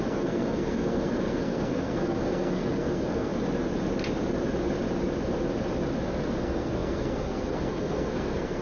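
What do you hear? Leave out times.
BR Class 11 diesel-electric shunter's engine running as the locomotive moves past, its steady drone growing louder as it draws near.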